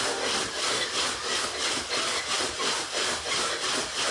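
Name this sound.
footsteps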